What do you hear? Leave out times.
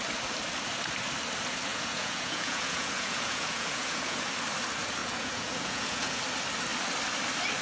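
Creek water pouring over a low rock ledge in a small cascade: a steady rushing, with a few sharp clicks.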